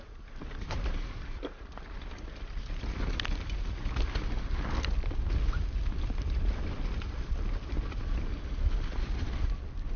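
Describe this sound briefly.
Mountain bike rolling fast down a dirt forest trail: tyre and trail noise with scattered sharp knocks and rattles, over a heavy rumble of wind on the camera microphone. No freewheel ticking is heard, because the rear hub is a Kappstein Silent Freewheel Hub with a roller clutch, which runs silently.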